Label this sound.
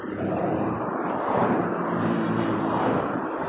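road traffic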